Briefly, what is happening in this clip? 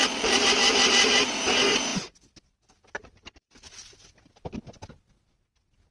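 Benchtop drill press running and drilling through a flat plate in three bursts.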